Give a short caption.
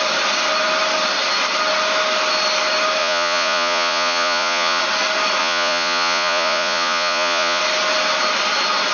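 Bissell SpotClean Pro portable carpet cleaner running steadily, its suction motor giving a loud, even whine over a rush of air.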